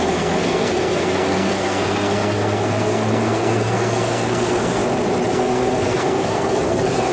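Calcutta Tramways tram running along its track: a steady rumble of wheels on rails with a low hum underneath.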